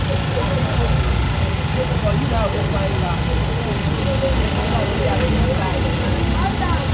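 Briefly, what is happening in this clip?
Busy street ambience: a steady low rumble with indistinct voices of people chatting over it.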